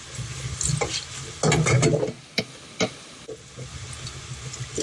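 Dishes being washed by hand at a small sink: a sponge scrubbing a blue enamelware pot, with clinks and knocks of dishware, a cluster of clatter about two seconds in and a sharp knock about three seconds in, over a steady low hum.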